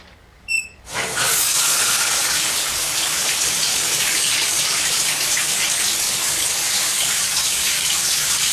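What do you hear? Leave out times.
A few small knocks.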